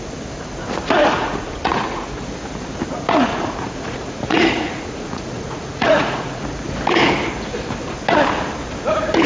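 Tennis rackets striking the ball in a rally on a grass court: a serve about a second in, then about eight more sharp hits spaced a second or so apart, each dying away quickly.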